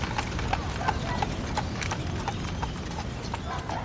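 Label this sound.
horse hooves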